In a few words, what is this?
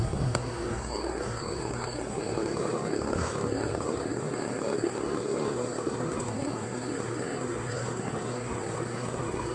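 insects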